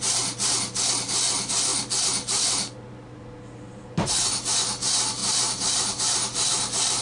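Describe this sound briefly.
Homemade motor-driven rotary switch running.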